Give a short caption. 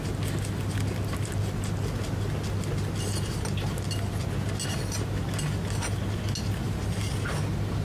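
Guinea pig chewing long green corn leaves: a stream of fine crisp crunching clicks.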